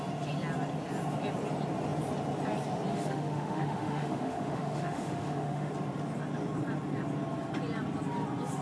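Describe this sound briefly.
Dubai Metro train running between stations, heard inside the car: a steady rumble and hum with a faint held tone, under murmured passenger voices.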